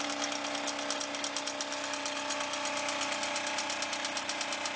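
Wilesco D20 toy steam engine running steadily, its exhaust giving a fast, even beat of short chuffs, with the steady hum of the belt-driven EKT model workshop machines it powers, such as a small drill press.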